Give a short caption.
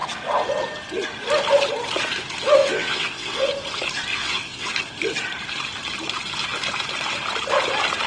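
Tap water running from a hose into a plastic basin while rice is washed by hand, with irregular splashing and sloshing as the hands stir the grains.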